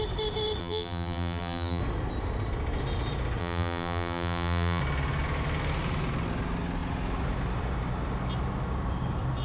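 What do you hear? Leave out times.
Motorcycle engine running steadily at cruising speed amid city traffic noise.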